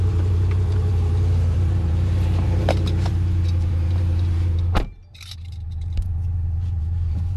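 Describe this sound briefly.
2017 Dodge Charger R/T's 5.7 Hemi V8 on its stock factory exhaust, cold-started. The starter cranks briefly.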